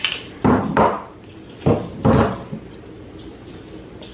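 Lightsaber hilts handled and set down on a hard surface: about five sharp knocks and clacks in the first two and a half seconds.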